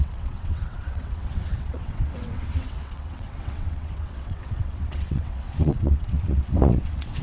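Wind rumbling over a phone's microphone while riding a bicycle, with a few louder gusts near the end.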